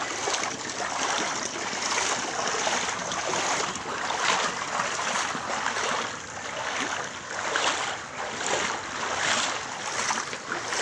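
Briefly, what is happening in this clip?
Floodwater sloshing and splashing as someone wades through it, in an uneven walking rhythm of repeated surges.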